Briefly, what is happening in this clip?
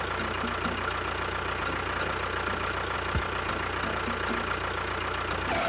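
An engine running steadily.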